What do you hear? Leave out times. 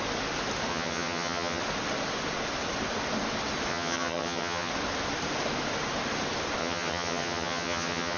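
Steady rain falling, an even hiss with a few louder individual drops standing out now and then.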